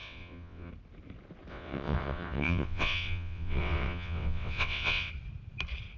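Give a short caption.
Rifles firing single shots at irregular intervals, about a dozen sharp cracks, some close and loud, others further off, during a fire-and-maneuver drill.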